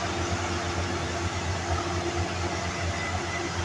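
Diesel engine of a crawler-tracked rice combine harvester running steadily, a constant low hum with mechanical noise, as the machine creeps down off the road edge into the paddy.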